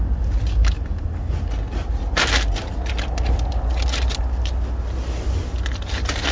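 Thin plastic sheeting crinkling as kittens scramble about under it: a few short crackles, the loudest about two and a half seconds in and another cluster near the end, over a low steady rumble.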